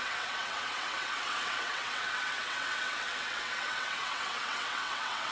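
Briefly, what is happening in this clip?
Small handheld hair dryer blowing steadily.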